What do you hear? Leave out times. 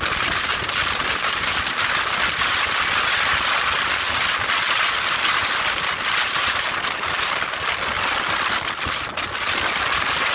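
Strong wind buffeting the microphone on a ferry's open deck, over the rush of the ship's bow wave and spray through a rough, whitecapped sea. A loud, steady, crackling noise.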